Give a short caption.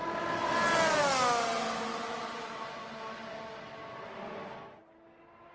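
Red Bull RB12 Formula 1 car's 1.6-litre turbocharged V6 driving past at speed.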